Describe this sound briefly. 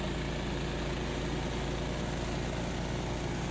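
Honda HSS928 two-stage snowblower running steadily under load, its single-cylinder 270 cc engine working with the auger and impeller churning and throwing heavy wet snow and slush.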